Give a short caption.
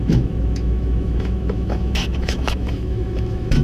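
A tractor's diesel engine running steadily.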